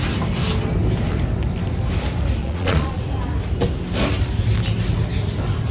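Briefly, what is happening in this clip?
Scattered small cracks and clicks of nut shells being peeled by hand, a few sharp snaps among them, over a steady low hum.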